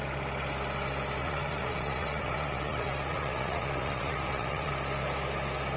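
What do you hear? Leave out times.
Diesel engine of a Hanta F1740C mini asphalt finisher running steadily under working load.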